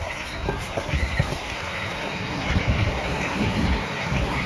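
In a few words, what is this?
duckling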